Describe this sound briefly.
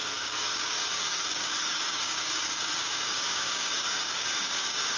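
Large vertical band sawmill blade cutting lengthwise through an old coconut log, a loud, steady, high-pitched sawing noise.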